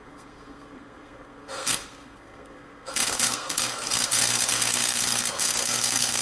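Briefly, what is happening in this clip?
Welding arc tack welding a bolt onto a steel bracket.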